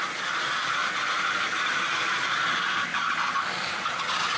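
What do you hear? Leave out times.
Model railway train running on a track layout: a steady small-motor whir with wheels rattling and ticking over the rails.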